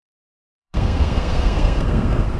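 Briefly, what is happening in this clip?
Motorcycle riding noise on the rider's microphone.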